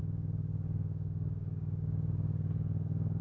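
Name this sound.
motorcycle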